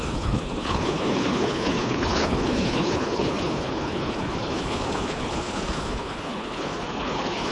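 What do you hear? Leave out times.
Surf washing on a beach, a steady rush of breaking waves with wind on the microphone.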